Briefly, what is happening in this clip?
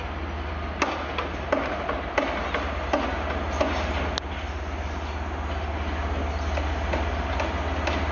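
Class 67 diesel locomotive hauling coaches past at low speed, its engine a steady low drone.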